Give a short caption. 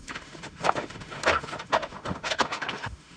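Hand tools and small metal hardware clinking, tapping and scraping in an irregular string, with a few sharper knocks.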